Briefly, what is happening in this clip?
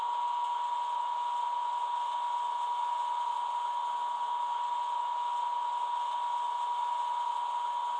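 Model locomotive DCC sound decoder playing a Class 25 diesel sound file through small speakers: a short ringing tone fades away.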